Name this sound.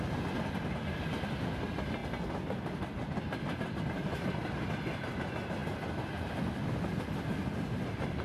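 freight train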